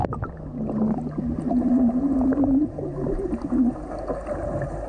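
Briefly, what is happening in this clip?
Muffled underwater pool noise picked up by a submerged camera: gurgling and sloshing water with soft knocks from a swimmer's kicking and strokes.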